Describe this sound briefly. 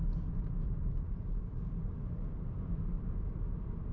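Seat Ibiza's 1.0 TSI three-cylinder turbo petrol engine running on the move, with steady low tyre and road rumble.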